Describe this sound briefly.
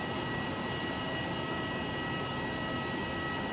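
Jet airliner noise on an airport apron: a loud, steady roar with a high, even whine running over it.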